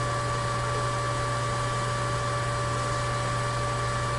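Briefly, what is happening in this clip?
Steady low electrical hum with faint hiss and a couple of thin steady whining tones, unchanging throughout.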